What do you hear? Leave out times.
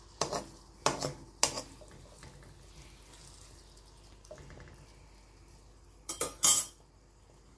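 Spatula scraping and knocking against a kadhai as cut okra is stirred into onion-tomato masala, with a faint sizzle from the hot oil between strokes.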